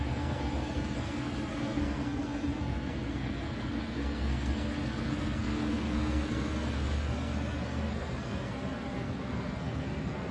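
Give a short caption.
Electric model trains running around a layout: a steady rumble of wheels on the track with the hum of their motors.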